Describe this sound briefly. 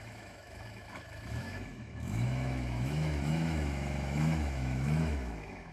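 Bobcat 2300 utility vehicle's engine revving as it drives off a gravel pile and pulls across the yard.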